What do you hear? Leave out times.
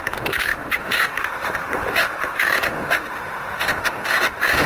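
Wind buffeting and rattling picked up by a small keychain camera riding on a descending model rocket.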